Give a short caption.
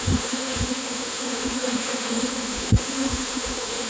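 Honey bee swarm buzzing: a steady hum of many bees in flight. A few brief low thumps break through.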